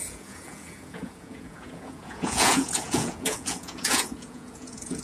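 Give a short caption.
Wheeled excavator's diesel engine running steadily while its bucket digs into soil and dumps it into a steel tractor trolley. There are crashes and clatters of earth and metal.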